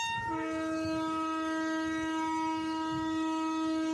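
Electric locomotive horn sounding: a higher note that stops about half a second in, then a long, steady lower note held to the end.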